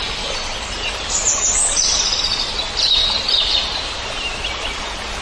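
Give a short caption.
Birds chirping in short, repeated high calls over a steady background hiss.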